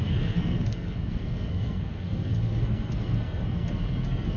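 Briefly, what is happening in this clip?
Steady rumble of a car's road and engine noise heard from inside the cabin while driving on a highway.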